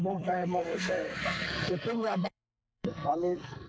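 Speech only: a woman's voice reading the news, broken about two and a half seconds in by half a second of dead silence before speech resumes.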